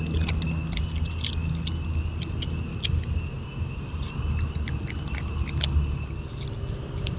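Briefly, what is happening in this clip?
Virginia opossum chewing and crunching food at a feeder.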